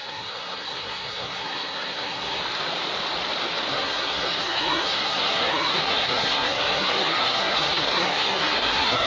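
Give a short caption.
Water rushing over a river weir.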